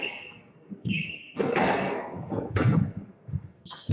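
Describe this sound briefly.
Squash rally.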